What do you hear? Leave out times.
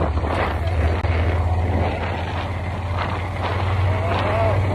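Yamaha Super Ténéré motorcycle's parallel-twin engine running at a steady low drone while riding, with wind rushing over the phone's microphone.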